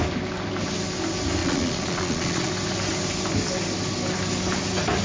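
Chicken pieces deep-frying in hot oil in a wok: a steady sizzle dotted with small crackles and pops, with a sharper click near the end.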